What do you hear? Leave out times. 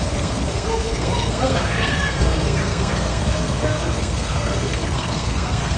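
Steady trickle of water running down a small rock cascade, with faint, indistinct chatter of people in the distance.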